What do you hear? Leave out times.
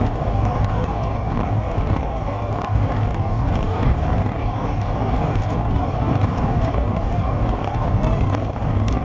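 Steady rush of wind buffeting a road bike's camera microphone at about 45 km/h, mixed with the hum of tyres rolling on asphalt.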